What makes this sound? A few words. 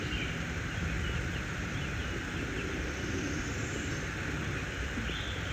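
chick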